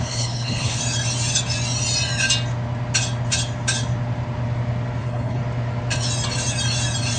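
Wire whisk stirring sugar syrup in a stainless steel pot, swishing and clinking against the metal in a few separate short strokes, over a steady low hum.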